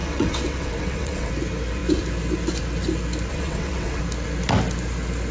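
Tongs clicking and knocking against the Ninja Foodi's air-crisp basket as asparagus spears are laid in beside potatoes. There are a few light taps, then one sharper knock near the end, over a steady low hum.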